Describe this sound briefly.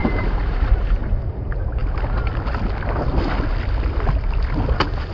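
Steady outdoor rush of wind on the microphone.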